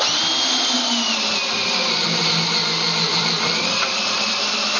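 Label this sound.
power drill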